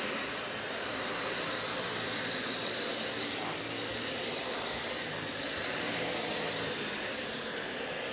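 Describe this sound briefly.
Bagless upright ball vacuum cleaner running steadily while pushed over carpet, with a few faint ticks.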